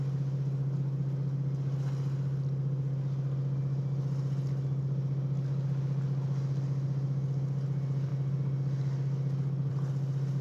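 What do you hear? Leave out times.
Diesel engine of a 4000 DWT general cargo ship running with a steady, unchanging low drone, heard on board.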